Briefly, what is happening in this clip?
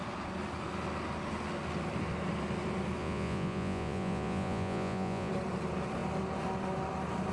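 John Deere 7350 self-propelled forage harvester chopping standing corn for silage, with a tractor pulling the forage wagon alongside: a steady mechanical drone with a few held tones through it.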